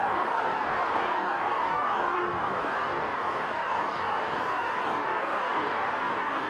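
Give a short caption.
Rolls-Royce Trent 700-powered Airbus A330-243 airliner on final approach with landing gear down, a steady rushing jet roar.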